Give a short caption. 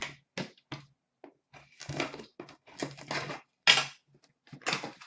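An Upper Deck The Cup hockey card box being handled and opened.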